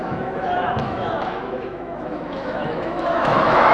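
A thud on a wooden stage floor about a second in, with a few lighter knocks after it, over the chatter of an audience in a hall that swells louder near the end.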